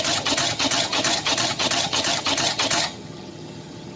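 Canon 5D Mark III's mirror and shutter firing in silent continuous shooting mode: a fast, even run of clicks for about three seconds that then stops.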